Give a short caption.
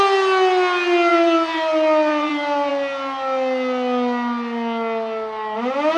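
Federal Sign and Signal Model 7B outdoor warning siren sounding a wail.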